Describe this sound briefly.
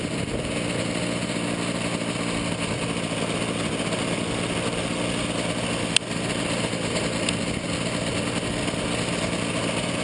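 Powered parachute's engine and propeller running at steady power.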